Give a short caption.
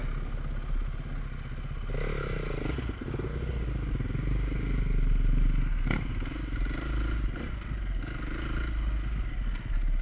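Enduro dirt bike engine running under varying throttle, rising and falling, on a rough trail. Clatter and sharp knocks come from the bike over the bumps.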